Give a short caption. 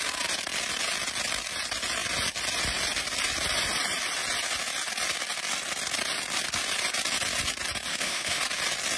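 Ground fountain firework spewing sparks: a continuous hissing rush with dense crackling throughout, at a steady level.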